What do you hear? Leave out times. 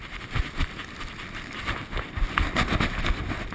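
Handling noise from a covered action camera.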